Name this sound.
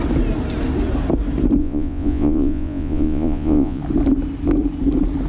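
bicycle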